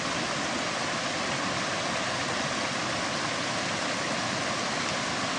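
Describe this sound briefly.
Shallow mountain creek running over rocks, a steady loud rush of water.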